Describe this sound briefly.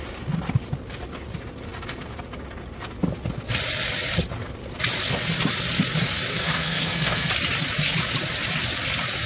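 Kitchen tap running into a sink.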